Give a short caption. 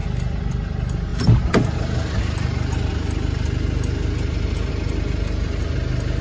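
Hyundai Porter II's CRDi common-rail diesel idling steadily after being revved.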